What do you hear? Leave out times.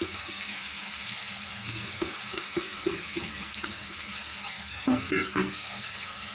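Coriander paste and cooked rice sizzling in oil in a kadai while a metal ladle stirs them, scraping and knocking against the pan.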